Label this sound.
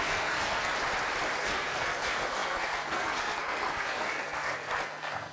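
applause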